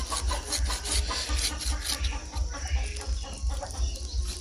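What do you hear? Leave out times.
A kitchen knife cutting and scraping raw goat meat and bone over a steel tray.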